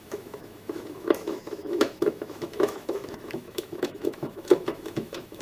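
Irregular small clicks and scrapes of a wire's spade connector being worked onto the terminal of a UPS's sealed lead-acid battery, a few of the clicks sharper than the rest.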